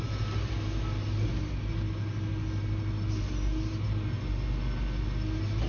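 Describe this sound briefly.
Diesel engine of a construction machine running steadily, heard from inside its cab.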